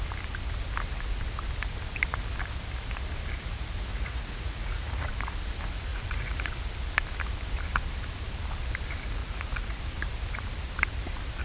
Crabs in Salt Marshes
hydrophone recording of crabs in small body of water